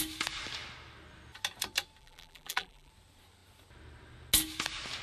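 Bintac MCAR .457 big bore PCP air rifle firing 337-grain slugs: a sharp report with a short ring right at the start, a few light clicks a second or two later, and a second identical report about four and a half seconds in.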